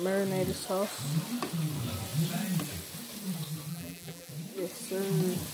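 Hamburger patties frying in steak sauce in a metal pan, sizzling steadily, with a spatula stirring and scraping them. A person's voice sounds briefly at the start and again about four and a half seconds in.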